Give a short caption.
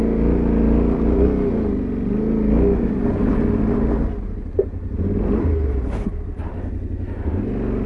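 Yamaha Ténéré 700 parallel-twin motorcycle engine being ridden off-road, its pitch rising and falling again and again as the throttle is opened and closed.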